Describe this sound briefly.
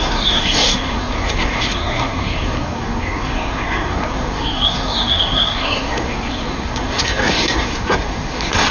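A 60-pound traditional horsebow loosing a flu-flu arrow.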